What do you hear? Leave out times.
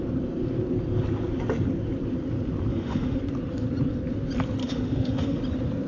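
Steady low engine drone, with scattered light clicks and taps over it.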